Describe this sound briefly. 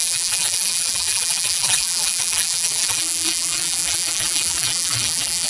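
2013 Mavic Ksyrium SLS rear hub freewheeling, its two pawls ticking rapidly and steadily over the ratchet as the rear wheel spins without pedalling.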